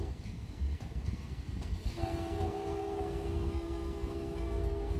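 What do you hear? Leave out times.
Caltrain gallery train's horn sounding from the leading cab car, a chord of several steady tones.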